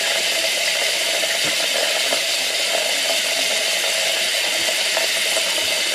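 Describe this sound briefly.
Bathroom sink tap running steadily, a constant rush of water.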